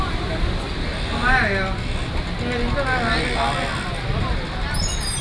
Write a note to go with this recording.
A variety of market selling voice, Traffic sound, Walking through the market